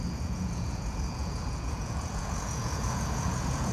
Soundscapes > Urban
crickets and cars
it's serene when it's not game day own sound recorded with iphone 16 pro voice memos app